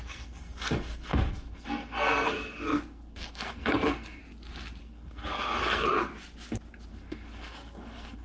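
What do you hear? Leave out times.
Kitchen knife sawing back and forth through soft sandwich buns and breaded fish fillets on a wooden cutting board, in a run of rasping strokes with one sharp knock of the blade on the board.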